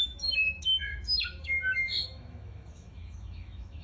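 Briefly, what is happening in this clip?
Caged Mexican clarín (a Myadestes solitaire) singing. Soft scattered chirps and calls come first.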